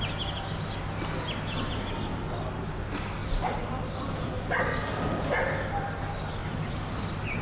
Amara Kalea, Donostia, Gipuzkoa, Espagne - Amara Kalea
atmosphere of the street 5th floor, barking dog, bells
Captation ZOOM H6